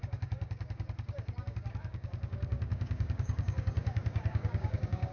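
A small engine idling close by, with a steady, even putter of about eight beats a second. Voices chatter faintly in the background.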